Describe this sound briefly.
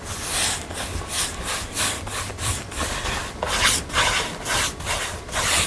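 Paintbrush stroking paste finishing wax over a painted wooden plank tabletop.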